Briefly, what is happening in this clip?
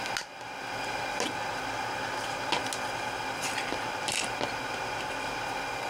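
Sharp clicks and taps of small plastic and metal parts being handled and pressed together as the trigger assembly of a gas blowback airsoft rifle is reassembled and the selector is seated against its bearing. There are about nine clicks.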